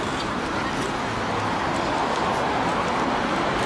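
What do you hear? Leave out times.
Steady street traffic noise from passing and idling cars.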